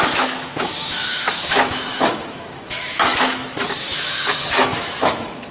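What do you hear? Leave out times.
Automatic tray denesting and filling line running.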